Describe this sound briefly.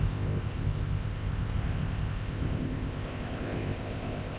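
A carburetted 350 V8 MerCruiser sterndrive running at a steady cruise of about 14 to 15 knots, a constant low engine drone. Wind buffets the microphone and water rushes past the hull.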